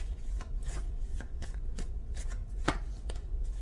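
Tarot deck being shuffled by hand: a run of irregular soft card flicks and slaps, one sharper near the end.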